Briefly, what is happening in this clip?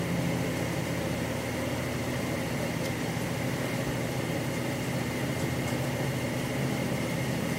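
Steady low mechanical hum in the room.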